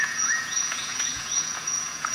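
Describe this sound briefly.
Birds chirping in quick, varied phrases over a steady high-pitched insect-like trill.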